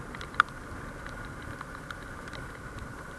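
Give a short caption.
Suzuki XF650 Freewind's 644 cc single-cylinder engine and road noise while riding through town on a wet road, picked up by a chest-mounted camera's built-in microphone.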